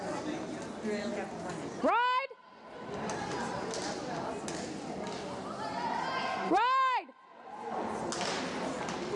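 Two loud, short yelled whoops from a spectator cheering a barrel-racing horse, each rising then falling in pitch, about two seconds in and again about six and a half seconds in, over echoing arena chatter and the dull thuds of hooves galloping in the dirt.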